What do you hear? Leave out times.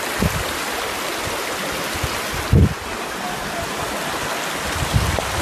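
A shallow rocky stream rushing steadily, with a few brief low thumps on the microphone.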